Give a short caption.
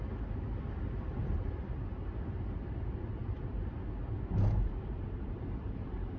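Cabin noise inside a Range Rover L322 slowing from highway speed to a stop: dense tyre and wind noise that steadily fades as the SUV slows, leaving a low, steady engine hum at idle. A few short knocks come through along the way.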